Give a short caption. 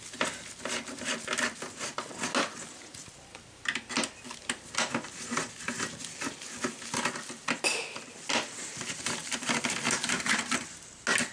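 Screwdriver turning the screws that hold down a CPU heatsink, giving irregular small clicks and light scraping.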